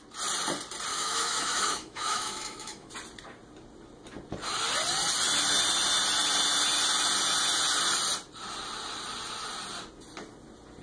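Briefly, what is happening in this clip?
Cordless drill driving the long mounting screws of a ceiling fan bracket into the overhead electrical box, with a steady motor whine. It runs in three goes.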